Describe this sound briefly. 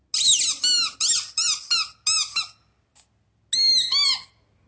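Basset hound howling.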